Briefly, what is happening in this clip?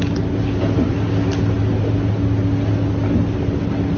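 Steady low mechanical hum, with a few short light clicks as lobster shells are handled on a plate and steel tray.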